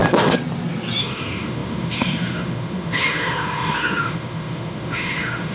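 Recorded cat meowing played through a computer's speakers: about five meows, the middle one long and drawn out. A few sharp clicks come right at the start.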